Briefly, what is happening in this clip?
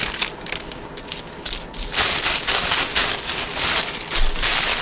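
Packaging crinkling and rustling as it is handled, in irregular bursts.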